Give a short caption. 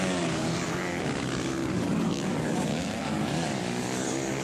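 Several off-road dirt bike engines revving hard, their pitch repeatedly rising and falling as the throttle is opened and closed, with overlapping engine notes from more than one bike.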